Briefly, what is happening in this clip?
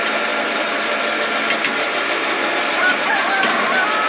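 A winch pulling a motorcycle toward a trailer.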